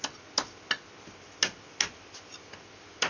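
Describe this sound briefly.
A large knife chopping whole raw green mangoes, stone and all, into chunks on a round wooden chopping block.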